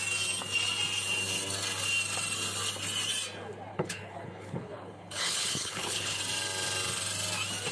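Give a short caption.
Homemade bone-cutting saw with its blade set through a wooden table, its motor running with a steady hum while bone and meat are pushed into the blade.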